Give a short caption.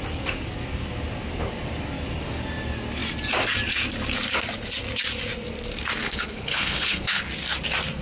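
Low steady hum with a couple of faint high chirps.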